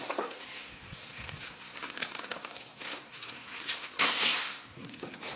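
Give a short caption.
Matlou' flatbread cooking on a hot griddle: irregular crackling.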